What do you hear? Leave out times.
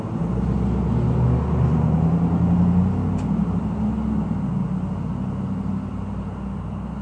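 Low rumble of motor vehicles passing, with engine hum that bends slightly in pitch.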